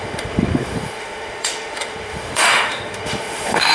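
Steel-on-steel clanks as a Pitman arm puller frees a hub, which the owner thinks had rusted to the shaft, from an old belt-drive compressor. A soft knock comes about half a second in, a sharp ringing clank about two and a half seconds in (the loudest), and a clattering, ringing clank near the end as the hub comes off.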